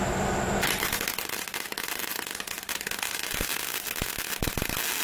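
Wire-feed welder's arc crackling and spitting as a bead is run on steel plate, starting about half a second in and holding steady until it cuts off.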